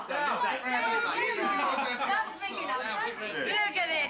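Several people talking and shouting over one another at once: excited, overlapping chatter in which no single voice stands out.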